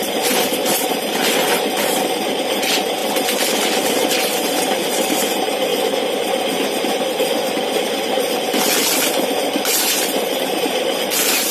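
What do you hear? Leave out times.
Homemade motor-driven corn sheller: a spinning disc humming steadily while a corn cob is pressed against it, the kernels clattering and rattling as they are torn off.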